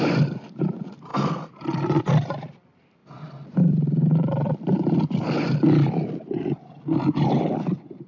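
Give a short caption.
Lion roaring in two long bouts, each made of several heavy pulses.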